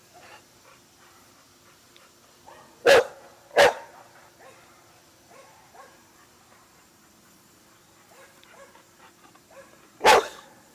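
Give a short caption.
A dog barking close by: six loud single barks with long pauses between them, some in pairs, the first one longer than the rest.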